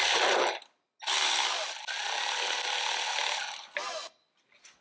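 Power ratchet running in two bursts, a short one of about a second and then a steady run of about three seconds, loosening a valve-cover bolt on a Jeep XJ engine.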